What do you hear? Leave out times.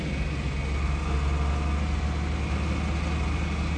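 Tractor engine running at a steady speed as the tractor drives along, a constant low drone heard from inside the cab.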